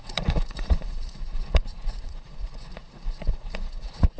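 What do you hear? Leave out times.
Commencal mountain bike rattling over a bumpy dirt singletrack: irregular knocks and clatter from the frame and parts as the tyres hit ruts, over a steady low rumble of riding.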